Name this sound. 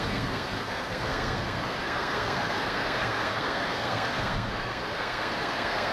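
thunderstorm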